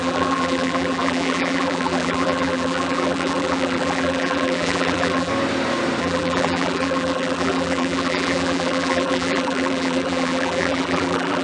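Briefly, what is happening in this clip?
Hitachi 470 demolition excavator running steadily, its engine and hydraulics giving a continuous drone with a steady whining tone over it.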